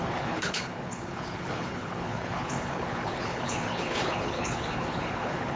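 Small birds chirping now and then over a steady background hiss, with a sharp double metallic clink about half a second in as a bending tool works the iron rose's petals on the anvil.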